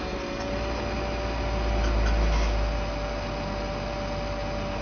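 2007 Toyota Sienna's 3.5-litre V6 idling steadily just after start-up, a low even hum heard from inside the cabin, with a faint steady whine above it.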